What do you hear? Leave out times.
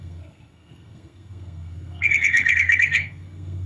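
Yellow-vented bulbul (trucukan) calling, presented as a female's call to draw males into answering.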